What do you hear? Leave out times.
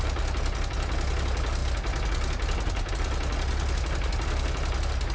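Rolls-Royce Merlin XX V12 aero engine running on a trailer test stand with its propeller turning, a loud, steady beat.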